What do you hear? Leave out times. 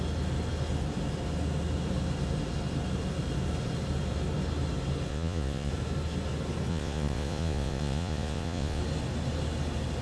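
Carrier CP-505HXC floor-standing air conditioner running: a steady mechanical hum with a strong low drone.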